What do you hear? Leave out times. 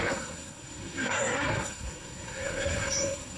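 About five short, breathy, husky calls from an animal, spaced unevenly, with faint high chirps of distant birds.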